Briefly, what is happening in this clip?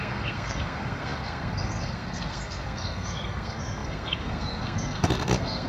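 Small birds chirping and singing in quick short notes over steady low outdoor background noise.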